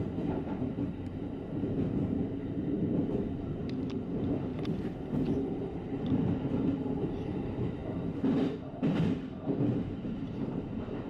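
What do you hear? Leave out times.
Kintetsu 21020 series Urban Liner Next limited express running noise, heard from inside the front of the train as it pulls away from a station. A steady rumble is broken by sharp wheel clicks, several close together, as the wheels cross points and rail joints.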